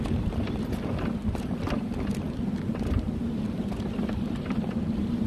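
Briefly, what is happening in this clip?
Wind rushing over the microphone and the rumble of a bicycle riding over a rough forest track, with a steady low hum underneath and scattered clicks and knocks from bumps and rattles.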